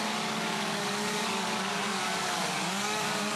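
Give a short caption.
Several chainsaws fitted with carving bars running at once as they cut wood, their engine pitches rising and falling independently.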